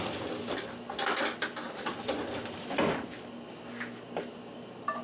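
Kitchen handling noises from a plastic tub of chopped garlic and a metal spoon: rustling, then a flurry of clicks and scrapes, and one sharp knock about three seconds in. A few light clicks follow near the end.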